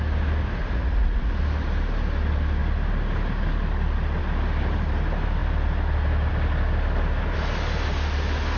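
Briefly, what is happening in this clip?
The Matheran toy train, a narrow-gauge diesel locomotive hauling coaches, runs past close by with a loud, steady rumble.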